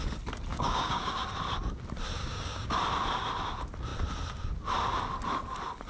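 A rider's heavy, laboured breathing close to the microphone: long, hoarse breaths of about a second each, about one every two seconds. A steady low rumble of wind on the microphone runs underneath.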